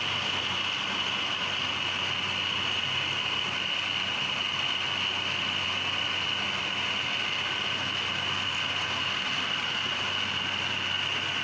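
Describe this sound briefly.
Paper straw packing machine running steadily, a constant high whine over a low hum.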